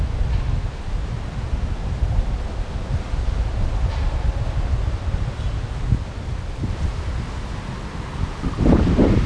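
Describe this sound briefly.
Wind buffeting the microphone.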